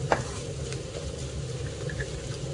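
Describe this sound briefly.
Wooden spatula stirring thick chicken pickle masala in a stone-coated frying pan, the mix sizzling lightly, with a few clicks of the spatula against the pan over a steady low hum.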